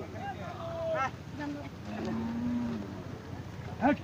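A cow mooing: short calls, then one long, low, steady moo a little over two seconds in.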